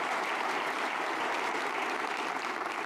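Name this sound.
applause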